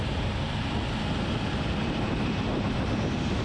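Steady rushing of wind and road noise at road speed, picked up while travelling alongside a motorcycle.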